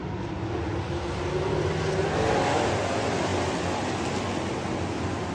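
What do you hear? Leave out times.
A pack of street stock dirt-track race cars running at race speed.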